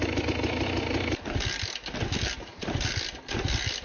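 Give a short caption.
Small single-cylinder dirt bike engine idling with a steady, pulsing beat.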